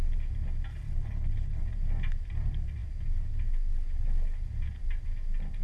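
Jeep Wrangler rolling slowly along a wet gravel trail: a steady low rumble of engine and tyres, with scattered light ticks and taps.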